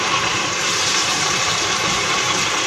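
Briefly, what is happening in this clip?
Onion-and-spice masala gravy bubbling and sizzling in a nonstick pan as whole tilapia are laid into it: a steady hiss of simmering sauce.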